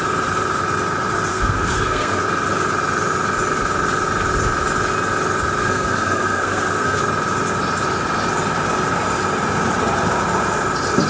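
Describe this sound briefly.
Airbrush spraying thinned matte-black enamel paint with a steady hiss of air, over the steady high-pitched whine of its air compressor.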